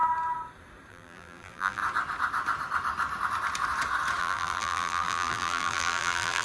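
Model steam locomotive's sound system: a chime whistle cuts off just under half a second in. About one and a half seconds in, rhythmic steam chuffing starts, several beats a second at first, then quickening into a steady chuff as the engine pulls away.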